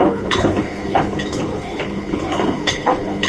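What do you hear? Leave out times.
Irregular clatter of small hard objects being handled.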